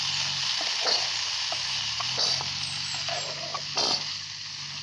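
A spatula stirring poha in a frying pan, scraping and knocking against the pan three times, the last the loudest, over a steady sizzling hiss.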